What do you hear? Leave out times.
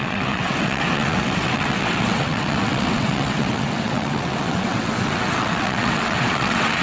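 Ocean surf: a steady wash of breaking waves.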